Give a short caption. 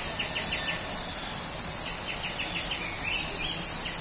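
Insects chirping.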